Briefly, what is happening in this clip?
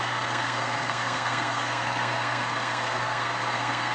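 Metal lathe running steadily through a machining cut: an even hum with a thin, steady high-pitched whine over it.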